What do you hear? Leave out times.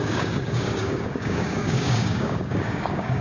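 Off-road jeep driving over a rough gravel track.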